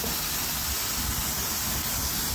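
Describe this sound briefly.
TAKO Suppressor handheld gun-shaped fountain firework burning with a steady hiss as it sprays gold sparks from the muzzle.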